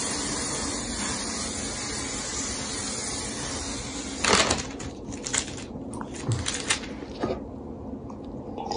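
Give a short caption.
Aerosol hair spray can spraying.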